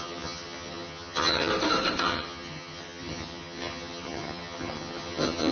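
Metal clinking and rattling as sections of a shower head's metal hanging rod are fitted together by hand. A cluster of clinks comes about a second in, and a shorter one near the end.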